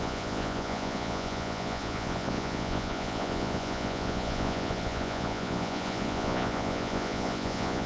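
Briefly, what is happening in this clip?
Heavy surf breaking and churning over shoreline rocks, a steady unbroken wash of waves with no lull between them; the rough sea is typhoon swell.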